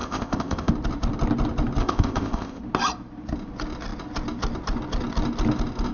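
Chef's knife rapidly chopping fresh cilantro on a plastic cutting board, several blade strikes a second with a brief pause a little after two and a half seconds in. A steady low hum runs underneath.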